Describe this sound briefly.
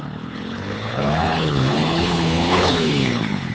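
Small pit bike engine revving hard under load on a hill climb.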